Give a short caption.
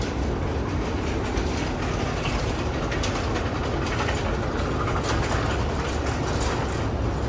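Steady mechanical din of a back alley lined with window air-conditioner units and ventilation ducts.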